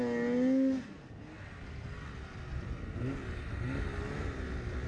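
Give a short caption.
The 800 cc two-stroke twin of a 2016 Polaris Axys RMK 800 snowmobile revving hard in repeated throttle bursts.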